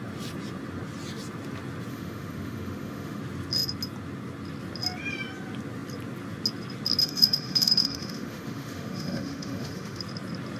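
A cat gives a short, faint meow about halfway through, while a small bell on a cat's collar jingles in brief high bursts, most strongly in the second half, over a steady low room hum.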